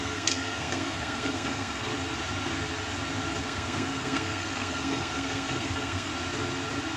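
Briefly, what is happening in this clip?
Steady background hum and hiss, with a few light clicks of a metal spoon against a glass bowl as pancake batter is stirred.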